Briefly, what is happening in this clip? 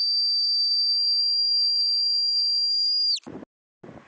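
A whistle blown in long, steady, high-pitched blasts.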